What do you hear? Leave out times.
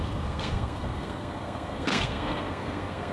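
Honour guard company carrying out the shoulder-arms drill in unison.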